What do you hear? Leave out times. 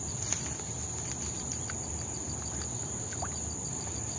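Insects chirring in an unbroken high-pitched drone, faint and steady, with a few small ticks.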